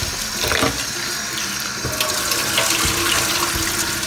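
Kitchen faucet running into a plastic colander of string beans in a stainless steel sink, the water splashing over the beans as hands toss them. A few light knocks sound through the water.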